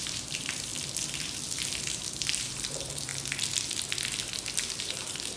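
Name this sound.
water splashing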